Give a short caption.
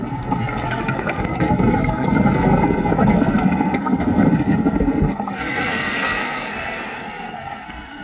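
Scuba diver breathing through a regulator underwater. Each breath gives a short hiss on the inhale.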